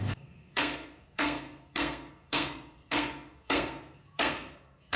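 A hammer tapping a metal chisel into a wooden clock face: eight even strikes, a little under two a second, each ringing briefly, starting a little under a second in.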